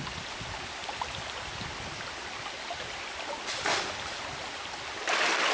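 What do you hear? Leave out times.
Shallow rocky stream rushing and splashing over stones in a steady, even wash.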